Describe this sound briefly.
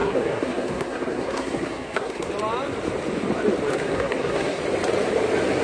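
Steady wash of wind and surf against the rocks of a jetty, with people's voices in the background and a few brief rising calls.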